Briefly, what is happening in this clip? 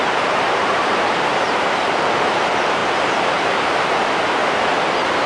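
Steady, even rushing outdoor noise with no distinct bird calls standing out.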